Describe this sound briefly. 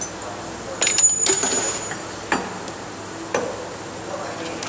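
Metal parts clinking and knocking as the loosened power steering pump and its lines are handled.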